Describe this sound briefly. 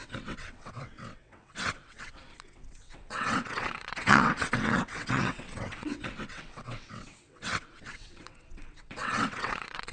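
English cocker spaniel growling.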